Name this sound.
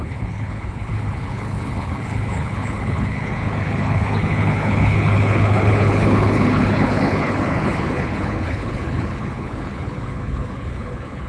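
road traffic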